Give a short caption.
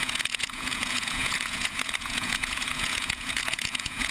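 Loud, steady rush of wind over a camera mounted outside a moving vehicle, with a low drone from the vehicle and its tyres underneath and frequent short buffeting thumps.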